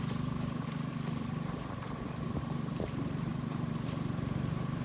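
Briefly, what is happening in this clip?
Long-tail boat engine running steadily under way, with water rushing past the hull and wind on the microphone.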